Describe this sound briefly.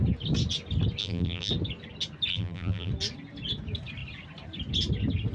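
Birds chirping in many short, high calls throughout, over irregular low thumps and rustles close to the microphone.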